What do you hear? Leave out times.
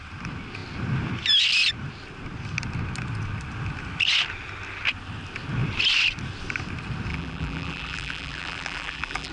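Bicycle tyres hissing on wet asphalt with wind on the microphone as the bike rides along.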